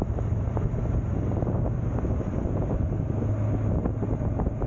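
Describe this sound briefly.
Motorcycle engine running at a steady cruising speed, a constant low drone, with wind buffeting the microphone.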